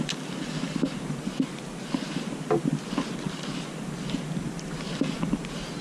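Abu Garcia Black Max baitcasting reel and rod being handled while a topwater lure is worked: scattered light clicks and taps, with a sharp one under half a second in, over a faint hiss.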